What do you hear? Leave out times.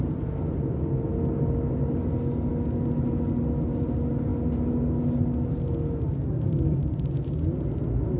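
A car driving slowly through town: engine and road rumble, the engine note rising and falling as it slows and picks up speed.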